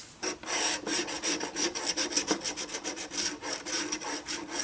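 Scratching the coating off a scratch-off lottery ticket: a quick run of short rasping strokes, several a second, uncovering a row of numbers.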